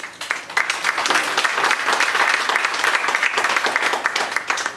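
Audience applause, building up over the first second and stopping near the end.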